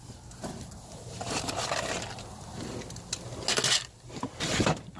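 Handling noise as a plastic tray of dry cat food is lifted out of a particleboard storage compartment: faint rustling and scraping, then a few sharp knocks and clatters, the loudest about four and five seconds in.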